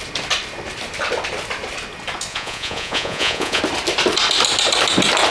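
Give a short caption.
Alaskan Malamute puppies' claws clicking and pattering on a hard wooden floor as they run and scamper.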